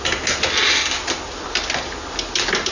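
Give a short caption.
Irregular light clicks and taps of a hand tool, a screwdriver, being handled and worked.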